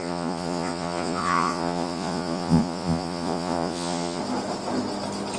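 White wine vinegar poured from a bottle into a plastic measuring jug, faintly, with two soft thumps about halfway through.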